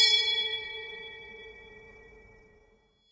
Sound effects > Objects / House appliances
BELLHand-Blue Snowball Microphone, CU Large, Strike Nicholas Judy TDC
A large handbell strike.
bell, Blue-brand, Blue-Snowball, hand, handbell, large, strike